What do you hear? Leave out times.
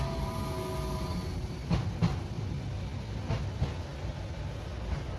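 Tokyu Setagaya Line 300 series tram running, heard inside the car.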